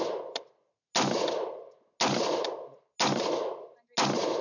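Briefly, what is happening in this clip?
A 10.5-inch-barrel AR-15 pistol firing .223 Remington 55-grain rounds semi-automatically.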